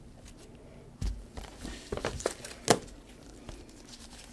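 Trading cards being handled and set down on a table: light rustling with a few short sharp taps, the sharpest about three seconds in.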